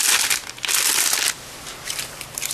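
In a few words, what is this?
plastic bag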